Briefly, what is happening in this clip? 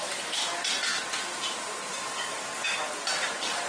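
Metal ladle stirring noodles in a steel wok over a gas burner: about a dozen irregular clanks and scrapes of metal on metal over a steady hiss of frying.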